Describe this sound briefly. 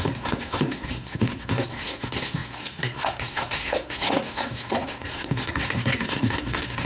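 Cake batter being beaten by hand in a steel bowl: a utensil knocks and scrapes against the metal in fast, unbroken strokes.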